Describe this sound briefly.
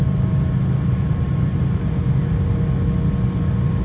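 Steady cabin noise inside an Embraer E175 taxiing after landing, its GE CF34-8E turbofans near idle: a loud, even low rumble with a few faint steady whining tones above it.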